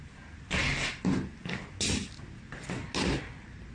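About six short scuffing and knocking noises in quick succession over a couple of seconds, made by someone moving right next to the microphone.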